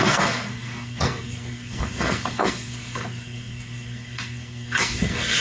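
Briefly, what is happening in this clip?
Handling noises as a log blank is fitted between the centres of a wood lathe: scattered clicks and knocks.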